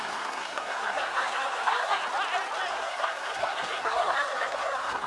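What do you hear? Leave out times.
Studio audience laughing.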